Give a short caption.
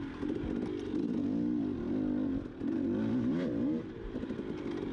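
Enduro dirt-bike engine revving up and down as the throttle is opened and rolled off over and over on a trail, with a couple of sharp knocks.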